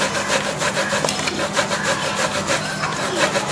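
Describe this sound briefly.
Ube-flavoured rice flour dough for puto bumbong being rubbed against a metal box grater into a stainless steel bowl: fairly faint, rapid, repeated rasping strokes.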